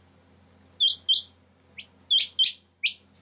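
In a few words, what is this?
quail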